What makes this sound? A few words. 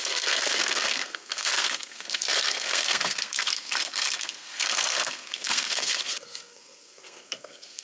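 crinkling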